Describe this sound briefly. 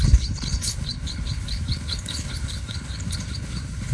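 Wooden pestle pounding red chillies and garlic in a wooden mortar.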